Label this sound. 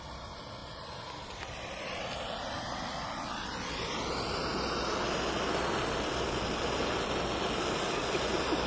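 blowtorch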